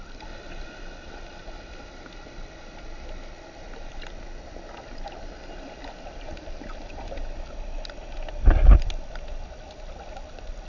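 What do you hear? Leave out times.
Muffled underwater sound picked up by a GoPro in its waterproof housing.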